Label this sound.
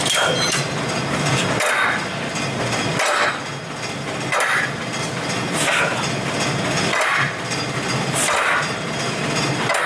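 weight machine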